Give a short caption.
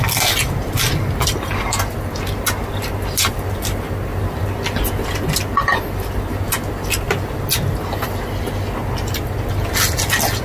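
Close-miked eating sounds: chewing and crunching with scattered small clicks and taps of food and tableware.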